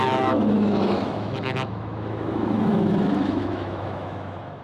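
Two Scania S770 trucks with V8 engines, each pulling a long trailer, drive past one after the other at motorway speed. Engine and tyre noise swells and fades twice, loudest about a second in and again about three seconds in. The engine note drops in pitch as the first truck goes by.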